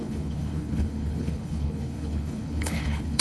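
A faint steady low hum of room and microphone noise for about three seconds, then a woman softly vocalising "da, da" under her breath near the end.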